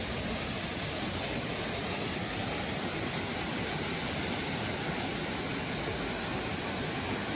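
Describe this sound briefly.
Waterfall cascading over rock ledges into a pool: a steady rush of falling water.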